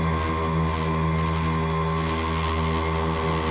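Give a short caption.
Tricopter's electric motors and propellers running steadily in flight, a constant buzzing hum with a few evenly spaced pitches that waver slightly as the throttle changes.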